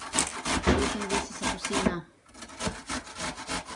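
Garlic cloves being grated by hand on a metal box grater: quick rasping strokes, about five a second, with a brief pause about two seconds in.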